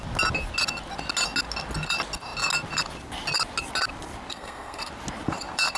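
Glass beer bottles clinking against one another as they are packed upright into a soft cooler: a series of short, ringing clinks at irregular intervals.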